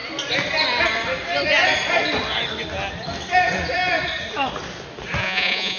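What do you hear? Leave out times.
A basketball bouncing on a gym floor during play, with voices calling out in an echoing hall.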